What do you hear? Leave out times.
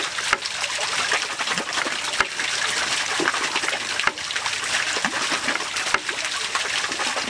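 Water boiling in a frying pan, stirred and scooped with a steel ladle: a steady bubbling hiss with many short sharp clicks scattered through it.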